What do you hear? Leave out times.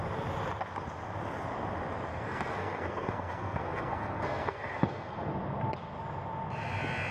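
Ice hockey rink sound on a helmet-free goalie-cam: skates on the ice, with a few sharp stick or puck clicks.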